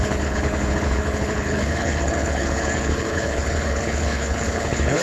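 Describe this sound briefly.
2002 Arctic Cat ZR 600 EFI snowmobile's two-stroke twin starting: a short burst.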